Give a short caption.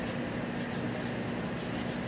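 A hand nail file rubbing back and forth across a long acrylic nail in short scratchy strokes, over a steady machine hum like a fan.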